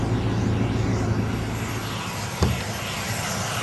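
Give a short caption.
Jet engines of a homebuilt go-kart running with a steady rushing noise.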